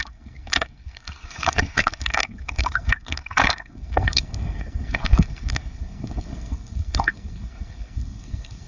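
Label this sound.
water splashing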